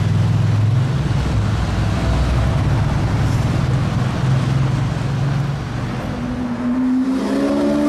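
Mercedes-Benz SLR McLaren's supercharged V8 running with a low rumble as it drives past. About six seconds in, a Lamborghini Aventador's V12 accelerates away, its pitch rising steadily.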